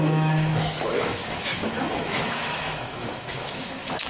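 A group of people getting up from their seats in a room: chairs shifting and clothes rustling, with indistinct voices. A steady drawn-out tone sounds for about the first second.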